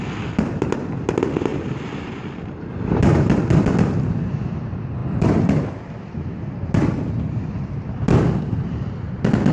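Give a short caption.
Aerial firework shells bursting one after another, sharp booms with echoing tails and crackle between them.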